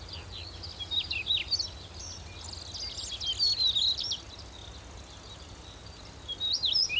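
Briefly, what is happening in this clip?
Stonechat vocalizing.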